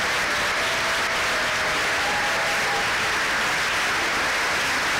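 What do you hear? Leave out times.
Loud, steady static hiss that swamps the recording, with a few faint held notes at changing pitches beneath it.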